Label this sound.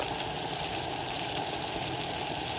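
frying food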